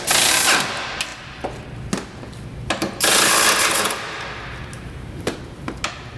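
Pneumatic impact wrench spinning off 14 mm bolts in three short bursts, each under a second long, about three seconds apart. Sharp clicks of the socket and metal parts being handled come in between.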